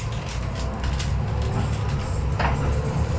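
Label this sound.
bus engine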